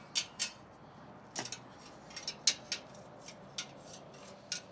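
Hammer lightly tapping the stock steel exhaust tip of a Dodge Charger Scat Pack, about a dozen sharp metallic taps at an uneven pace, to break the rust and corrosion holding the tip onto the muffler outlet.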